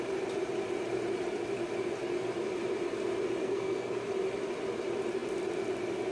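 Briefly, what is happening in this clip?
Steady mechanical whir of a running motor, with a constant low hum and no change in pitch.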